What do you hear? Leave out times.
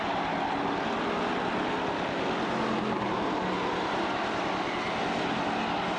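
Street stock race car engines running at racing speed on the track, a continuous engine drone whose pitch rises and falls as the cars pass.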